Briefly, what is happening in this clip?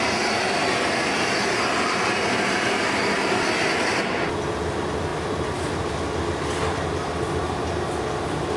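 Steady roar of a glass hot shop's furnace and glory hole burners.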